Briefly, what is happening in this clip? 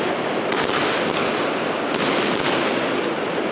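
Aerial fireworks display.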